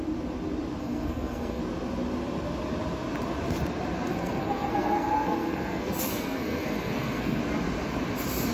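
DSW21 Stadtbahn light-rail car running through the underground station, with a steady rumble of wheels on rail. Its motor whine rises in pitch as it gathers speed, peaking a little past the middle.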